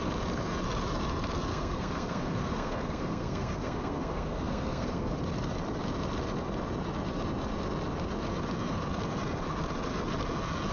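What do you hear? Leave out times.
Talaria Sting electric dirt bike being ridden over rough, rocky ground: a steady motor-and-drive whine over a continuous rumble and rattle from the tyres and chassis.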